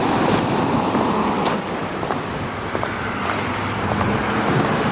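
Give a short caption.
Road traffic going by.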